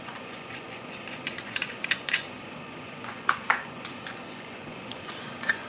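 Small hard parts of an Eleaf Melo 4 vape tank and a box mod being handled: scattered light clicks and taps with faint scraping, in a few clusters.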